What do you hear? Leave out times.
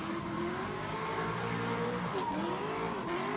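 A drift car's engine revving hard, its pitch swelling up and down again and again, while its tyres spin and squeal as it circles.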